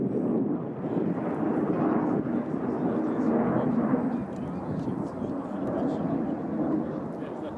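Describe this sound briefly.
Two Yakovlev Yak-130 jet trainers flying a display pass.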